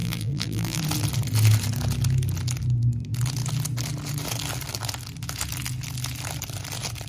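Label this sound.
plastic bag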